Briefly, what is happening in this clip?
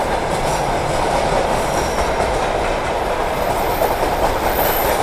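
Passenger train carriage running steadily along the track, heard from its window: a continuous rumble of wheels on rail with a few faint clicks scattered through it.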